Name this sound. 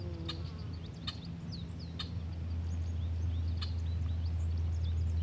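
footsteps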